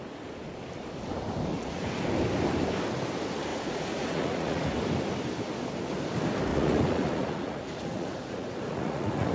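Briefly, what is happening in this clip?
Ocean surf breaking on a beach.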